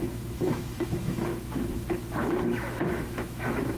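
Irregular light knocks and clicks, with the loudest sharp knock about three seconds in, over a steady low hum.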